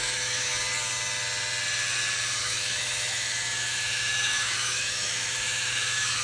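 Electric hair clippers buzzing steadily while cutting hair on a man's head.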